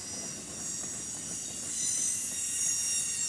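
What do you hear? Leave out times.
Freight cars rolling past a grade crossing.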